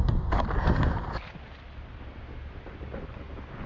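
Wind buffeting the microphone and tyre rumble with sharp rattles from a mountain bike rolling over a mulched dirt trail. About one and a half seconds in it drops suddenly to a quieter steady hiss.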